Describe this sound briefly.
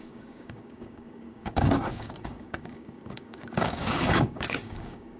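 A cardboard box being handled by gloved hands: light knocks and rubs.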